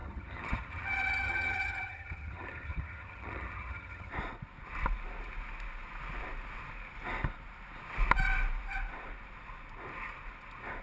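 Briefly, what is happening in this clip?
Mountain bike ridden fast down a bumpy dirt trail, heard from a helmet camera.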